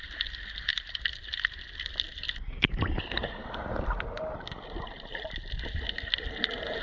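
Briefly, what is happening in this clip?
Muffled underwater gurgling and rushing water, as heard by a submerged camera, with a steady high tone underneath.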